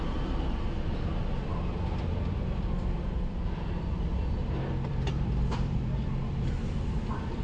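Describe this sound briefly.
Lorry's diesel engine running at low speed, heard from inside the cab as the truck creeps along a ferry's vehicle deck.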